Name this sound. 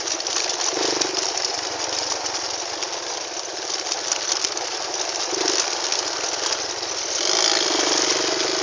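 quad bike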